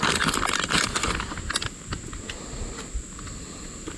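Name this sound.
plastic bag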